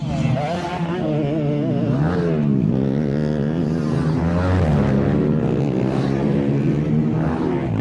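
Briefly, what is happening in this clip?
Several dirt-track racing motorcycles revving hard on a grasstrack, their engine pitch rising and falling with throttle and gear changes as they pass.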